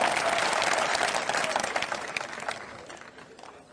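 Audience clapping, a dense patter of many hands that tails off and dies away about three seconds in.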